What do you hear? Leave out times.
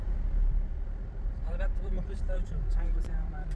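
Low, steady rumble inside the cabin of a JAC M4 minivan driving slowly over a rough dirt road, from the engine and the tyres on the uneven ground.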